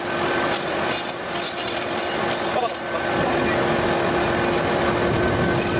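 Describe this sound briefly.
Steady mechanical noise of running machinery with a constant hum, with faint voices.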